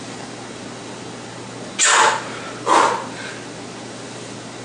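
A person breathing hard while doing Hindu push-ups: a sharp, loud exhale about one and a half seconds in, then a softer breath about a second later.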